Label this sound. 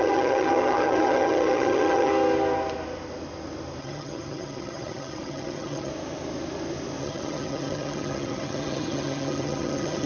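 train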